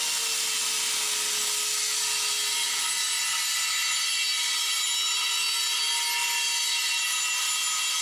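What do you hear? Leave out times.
Small angle grinder running at full speed and biting into the steel wall of a gas cylinder, a loud steady whine with a shower of sparks.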